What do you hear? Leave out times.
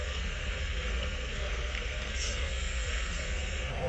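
Wind rumble on the microphone of a handlebar camera on a road bike moving at about 35 km/h.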